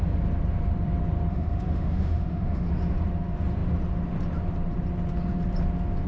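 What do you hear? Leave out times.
Volvo FH 540 truck's 13-litre six-cylinder diesel and road noise: a steady low drone while cruising on the highway.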